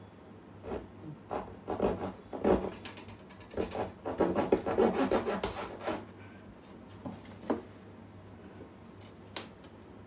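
Thin wooden strips rubbed and scraped against the wooden model hull and workbench in a run of irregular short strokes, quickest about halfway through, followed by a few light taps.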